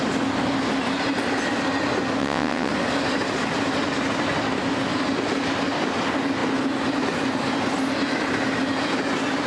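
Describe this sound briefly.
Intermodal freight train cars, trailers on spine cars and double-stack containers, rolling past: a steady clatter of steel wheels on the rails with a constant humming tone.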